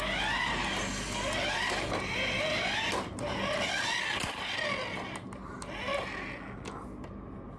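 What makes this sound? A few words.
toy car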